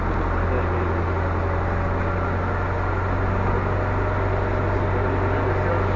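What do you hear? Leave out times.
CAS 20 Terno fire truck's diesel engine and road noise heard from inside the cab while driving, a steady low drone with no siren.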